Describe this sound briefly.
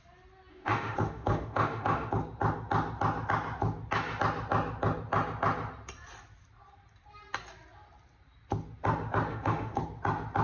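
Cleaver chopping raw meat into mince on a wooden cutting board.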